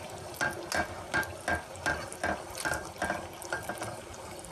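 A ladle stirring boiling sugar syrup in a steel pan, knocking and scraping against the pan about two to three times a second, with the syrup bubbling underneath. The stirring stops near the end.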